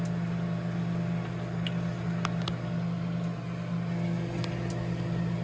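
GoldStar microwave oven running with a steady low hum. A few faint crackles and ticks come from a bag of microwave pork rinds puffing up inside.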